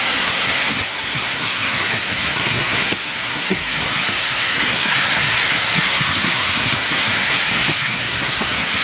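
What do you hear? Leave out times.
Steady rush of falling water from the Serio torrent and falls, with uneven wind buffeting on the microphone in the low end.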